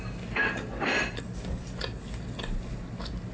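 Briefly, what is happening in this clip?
Tableware clinking as dishes and metal cutlery are handled on a table: about four sharp clinks.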